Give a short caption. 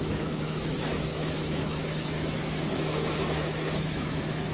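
Pressure washer blasting water and foam over a bare motorcycle frame and wheel onto concrete.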